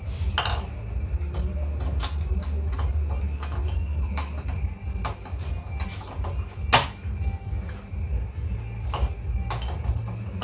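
Scattered light clicks and taps of a Hellcat oil pump being handled and fitted onto the crankshaft snout of a Hemi V8 block, the sharpest about seven seconds in, over a steady low hum.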